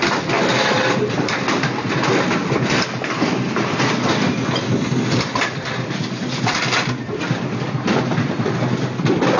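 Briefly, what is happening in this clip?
AMF 8230 bowling pinspotter running: a dense, continuous clatter of knocks, clanks and rattles from its moving metal parts and the pins it is handling.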